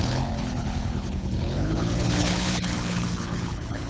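ATV engine revving hard, its pitch climbing about two seconds in and holding high before dropping back, with a hiss of water spray as the quad ploughs through shallow river water.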